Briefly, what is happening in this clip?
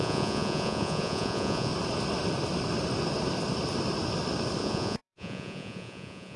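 Camp stove burner roaring steadily just after being lit.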